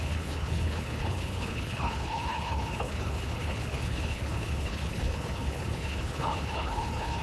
Unnamed Road, Chiquinquirá, Boyacá, Colombia - Quiet environments
Cascajal in the village of Córdova Bajo in the city of Chiquinquirá, Boyacá, Colombia. Rural area - land where a quarry was abandoned long ago for not complying with environmental licenses. Place of ascent by road to 6 km of the city.